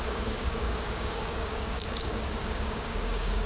Isny im Allgäu: Hunderte von Bienen im Efeu einer Garagenbegrünung
13. August 2009, 17:25: Hunderte von Bienen hatten sich im Efeu einer Garagenbegrünung versammelt und summten um die Wette. Keine Ahnung, was die da suchten ...
Deutschland, 13 August 2009